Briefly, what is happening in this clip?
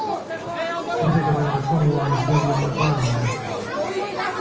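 Indistinct overlapping voices of soccer players calling out to one another on the pitch during a corner-kick setup.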